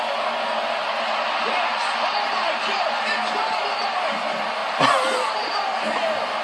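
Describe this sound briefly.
Wrestling broadcast audio playing in the room.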